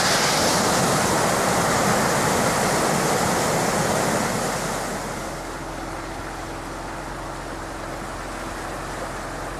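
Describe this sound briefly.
A creek in flood after heavy rain, brown water rushing and churning.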